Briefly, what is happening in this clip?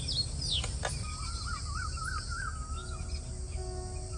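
Outdoor ambience: birds chirping and calling in short falling notes and warbling phrases, over a steady high insect chirring and a low background rumble.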